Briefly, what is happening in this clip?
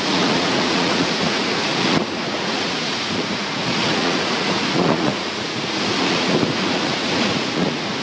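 Tropical-storm wind gusting through palm trees with driving rain, a loud continuous rush that surges and eases, with the wind buffeting the microphone.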